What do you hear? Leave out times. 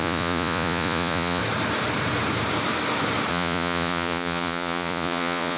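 Plastic agglomerator running steadily, its motor-driven rotor churning HD fishing-net scrap into granules that discharge from the side chute.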